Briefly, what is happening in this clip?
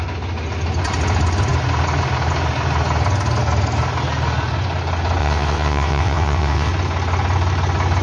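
Farm tractor's diesel engine running steadily, a deep even drone, while it pulls a loaded trolley slowly along.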